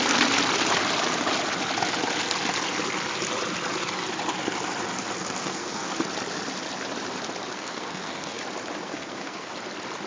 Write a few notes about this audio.
parcours de l'huveaune sur son premier mètre vers la mer, Course of the huveaune sur son premier mètre towards the sea